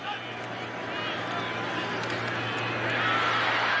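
Football stadium crowd noise swelling steadily louder as a play develops, with faint voices mixed in under a steady low hum.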